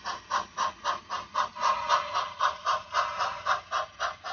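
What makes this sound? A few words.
model train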